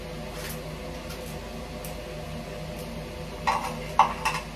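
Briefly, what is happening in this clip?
A toothbrush and toothpaste tube being handled at a ceramic washbasin.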